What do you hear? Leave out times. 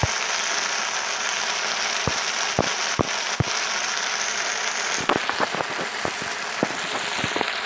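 Onions and mustard paste frying in hot oil in a non-stick pan, a steady sizzle, while a spatula stirs them, with scattered sharp clicks throughout.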